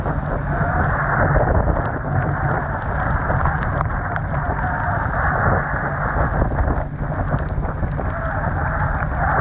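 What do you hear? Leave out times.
Storm-force wind and driving rain of a microburst sweeping over a sailboat in rough water.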